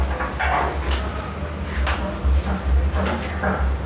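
Flower stems and leaves being handled and pushed into an arrangement: a handful of short, crisp rustles over a low, uneven rumble.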